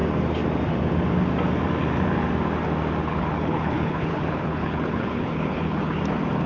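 Steady low rumble of distant motor engines and traffic, with an even hiss over it.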